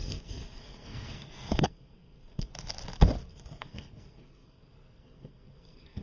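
A knife slitting the packing tape along the seam of a cardboard box, a scratchy rasp that ends in a sharp snap about one and a half seconds in. Then the cardboard flaps are pulled open with a few knocks and rustles, the loudest about two and a half seconds in.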